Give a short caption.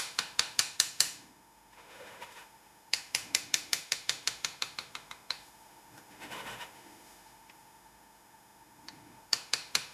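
Small engraving hammer tapping a hand graver (chisel) as it cuts a scroll into a metal plate.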